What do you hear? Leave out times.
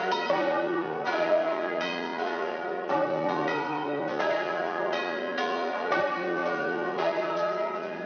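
Several hand-rung church bells swinging in their wooden frame, ringing a loud, continuous peal of overlapping strokes, heard close up in the bell chamber.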